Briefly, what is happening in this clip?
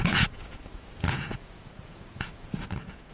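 Handling noise from a handheld camera.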